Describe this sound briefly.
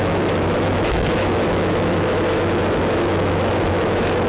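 Bobcat skid steer loader's diesel engine running steadily and loud from inside the cab, with a steady high whine over it while the machine drives.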